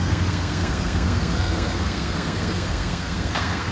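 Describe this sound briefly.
Steady rush of water in an indoor boat-ride channel.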